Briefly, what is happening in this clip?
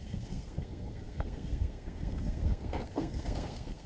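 Mountain bike ridden fast down a dirt forest trail: wind buffeting the microphone over the rumble and rattle of the bike, with sharp knocks from roots and bumps.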